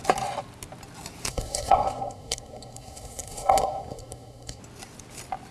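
Chef's knife cutting florets off a head of cauliflower on a wooden cutting board. Three sharp knocks of the blade striking the board come about a second and a half apart, with fainter small clicks between them.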